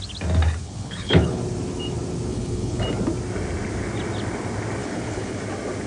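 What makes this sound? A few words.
fuel pump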